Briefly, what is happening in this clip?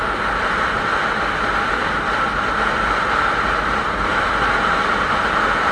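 Motorcycle cruising at steady highway speed: the engine runs evenly under wind and tyre noise, with a constant whine and no change in revs.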